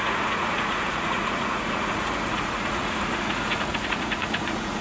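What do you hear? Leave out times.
GM Series II 3800 V6 in a 1988 Pontiac Fiero running and being revved.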